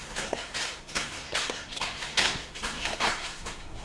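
Toddlers eating at high chairs: irregular short smacking and tapping sounds of chewing and of small fingers picking food off silicone plates.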